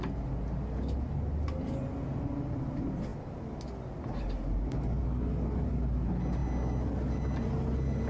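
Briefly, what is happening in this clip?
City bus at a stop: two long hisses of compressed air.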